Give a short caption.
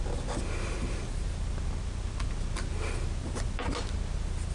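Light taps and clicks from handling a stamping platform and ink pad: an ink pad dabbed on a clear stamp and the acrylic stamping lid moved.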